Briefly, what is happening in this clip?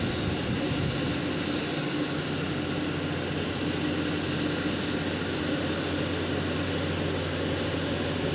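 Diesel engine of a yellow rail-mounted track maintenance machine running steadily with an even low hum.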